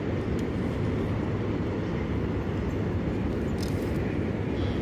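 Steady low wind rumble buffeting the microphone, with a faint click or two about four seconds in.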